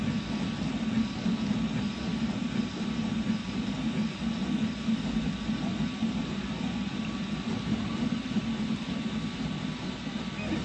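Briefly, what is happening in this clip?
Railcore II 300ZL CoreXY 3D printer printing infill at 250 mm/s: its stepper motors whir and buzz, the pitch and level changing rapidly with each fast back-and-forth move of the print head.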